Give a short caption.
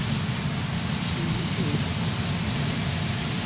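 Massey Ferguson 8740S tractor running steadily under load, pulling a Massey Ferguson 2270XD large square baler as it bales straw: a continuous mix of engine and baler machinery noise.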